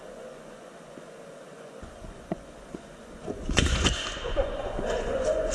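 Fairly quiet at first, then from about three and a half seconds in, a quick, uneven run of sharp clicks and low thumps from players moving in an indoor airsoft game.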